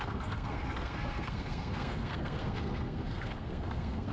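Wiegand alpine coaster sled running fast on its steel tube rails: a steady rumble with rapid rattling from the wheels and sled.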